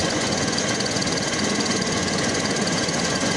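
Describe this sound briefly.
Motorised railway track car (jigger) travelling along the line: its engine running steadily, with a constant rattle from the car on the rails.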